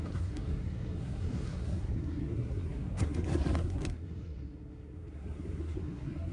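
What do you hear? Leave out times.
Steady low engine and road rumble heard from inside a moving car's cabin.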